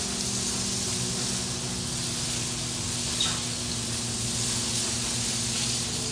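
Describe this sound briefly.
Steady hiss, with faint low sustained tones coming and going beneath it.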